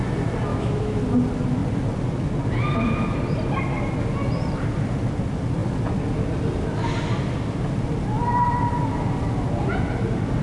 Ascolto il tuo cuore, città, I listen to your heart, city. Several chapters **SCROLL DOWN FOR ALL RECORDINGS** - Friday afternoon with barkling dog in the time of COVID19 Soundscape
"Friday afternoon with barkling dog in the time of COVID19" Soundscape
Chapter LV of Ascolto il tuo cuore, città. I listen to your heart, city
Friday April 24th 2020. Fixed position on an internal terrace at San Salvario district Turin, forty five days after emergency disposition due to the epidemic of COVID19.
Start at 5:03 p.m. end at 5:35 p.m. duration of recording 31’59”
Piemonte, Italia